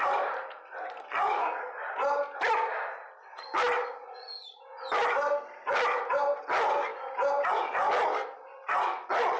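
A dog barking repeatedly, about two barks a second, with a pause of about a second and a half near the middle.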